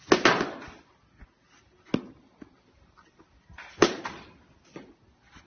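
Two sharp cracks of a baseball striking, about four seconds apart, each followed by a short ringing tail, with a fainter click between them.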